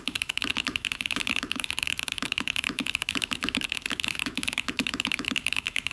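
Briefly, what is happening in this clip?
Fast, steady typing on a Mode Eighty custom mechanical keyboard with an aluminium plate, foam-filled stack-mounted case, stock Clackbits linear switches and GMK doubleshot ABS keycaps: a dense, unbroken stream of keystroke clacks without pauses.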